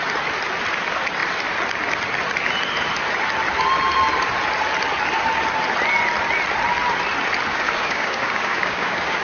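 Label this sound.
applause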